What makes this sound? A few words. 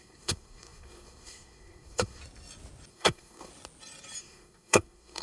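knock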